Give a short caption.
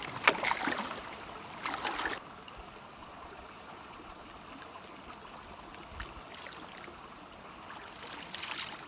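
Hands scooping and pouring clear stream water over a face, in several separate bursts of splashing, over a faint steady trickle of a shallow stream.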